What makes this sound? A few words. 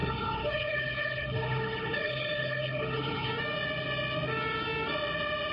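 siren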